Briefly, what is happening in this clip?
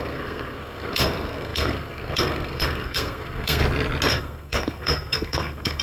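Two Beyblade spinning tops clashing in a stadium.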